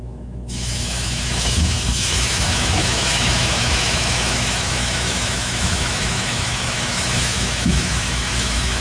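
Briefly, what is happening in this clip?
Cold milk poured into a hot skillet of browned flour and steak drippings, hissing and sizzling loudly as it hits the pan and turns to steam.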